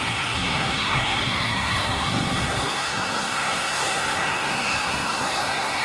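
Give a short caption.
McDonnell Douglas MD-83's rear-mounted Pratt & Whitney JT8D turbofans running at taxi power as the jet rolls past.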